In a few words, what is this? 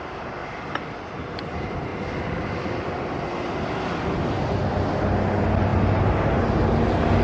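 engine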